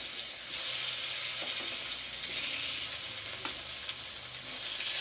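Potato chunks frying in hot oil in a kadhai: a steady sizzle, with a couple of brief knocks as more pieces are dropped in.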